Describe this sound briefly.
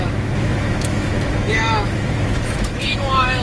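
Steady low drone of a semi-truck's diesel engine and road noise heard inside the cab at highway speed, with faint, scattered voices in the background.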